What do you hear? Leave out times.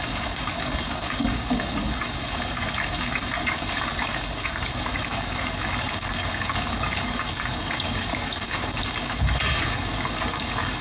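Salmon pieces coated in fish sauce and tapioca starch frying in hot oil in a pan: a steady sizzle with scattered small pops and crackles.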